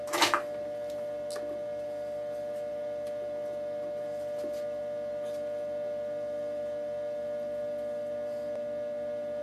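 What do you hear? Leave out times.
Scattered sharp clicks and taps of handling work on a wooden board, with red spring clamps going onto its edge, over a steady drone of several tones that slowly grows louder.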